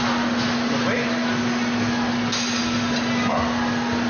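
A single sharp metal clank from the cable machine's weight stack about halfway through, over a steady low hum.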